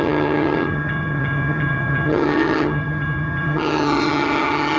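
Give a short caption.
Union Pacific SD70ACe diesel locomotive sounding its air horn for a grade crossing: a series of blasts.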